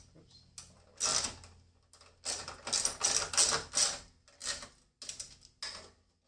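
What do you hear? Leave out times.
A hand tool clicking in several quick bursts as the hood lock's mounting hardware is tightened at the top of the grille.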